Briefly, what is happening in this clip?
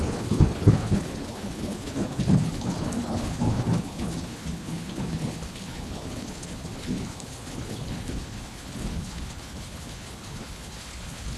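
Rain and thunder.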